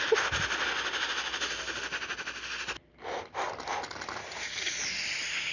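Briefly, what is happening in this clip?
A person imitating a steam train with the mouth: breathy hissing and chuffing in three long stretches.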